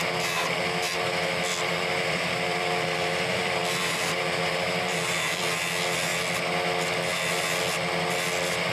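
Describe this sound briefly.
Electric motor spinning a shaft-mounted sanding disc, running steadily with several steady tones, while a carved wooden piece is pressed against it in short bouts of sanding.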